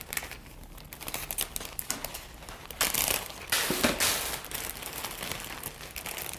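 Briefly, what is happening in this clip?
Plastic zip-top storage bags crinkling and rustling on and off as they are opened and handled, with dry cereal pieces being poured from a small bag into a larger one.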